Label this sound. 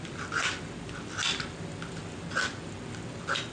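match strike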